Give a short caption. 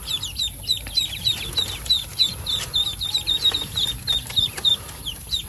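Newly hatched Pekin ducklings peeping.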